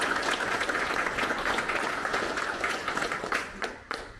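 A small audience applauding, the clapping thinning to a few last claps and dying out about four seconds in.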